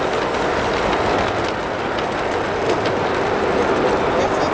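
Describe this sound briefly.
LGB G-scale model trains running past on garden-railway track, with irregular clicks from the wheels over the rail joints, against a background of indistinct voices.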